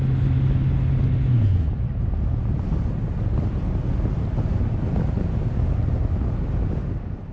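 Wind buffeting the microphone of a camera on a moving motorcycle, with the bike's low engine hum underneath that drops in pitch about one and a half seconds in. The noise cuts off suddenly near the end.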